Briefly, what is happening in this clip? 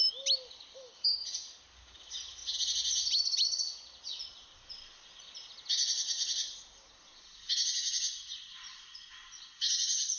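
Songbirds singing.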